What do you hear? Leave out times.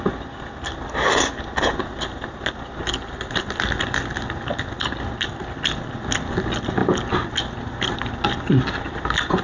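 Eating sounds: fingers picking apart crisp-skinned fried tilapia and rice, with chewing, as a steady stream of small irregular clicks and crackles.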